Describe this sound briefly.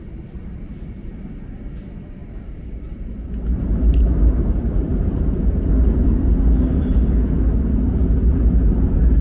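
New York City subway train running.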